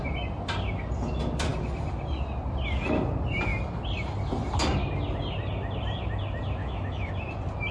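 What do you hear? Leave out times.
Sheet-metal panels of a gas grill's cabinet base knocking and clanking as they are fitted together by hand.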